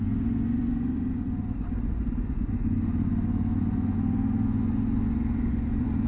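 Yamaha 689 cc parallel-twin motorcycle engine running at low road speed, heard from the rider's own bike. The engine note is steady, wavering briefly about one and a half to two and a half seconds in before settling again.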